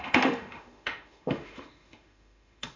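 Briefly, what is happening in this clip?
Hand tools clicking and clattering on a workbench as a soldering iron and solder spool are set down and side cutters picked up.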